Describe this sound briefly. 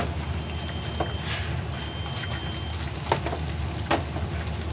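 Battered tempura deep-frying in a large commercial fryer of hot oil.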